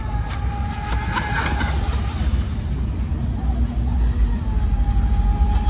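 Radio-controlled speedboat's motor whining at a steady high pitch as the boat runs across the pond. The whine is heard for the first couple of seconds, fades, then returns about four seconds in. A steady low rumble lies underneath.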